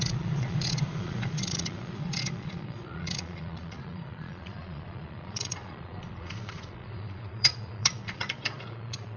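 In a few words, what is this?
hand tool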